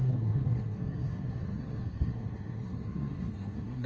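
Car engine and road noise heard from inside the cabin: a steady low hum with street traffic noise around it.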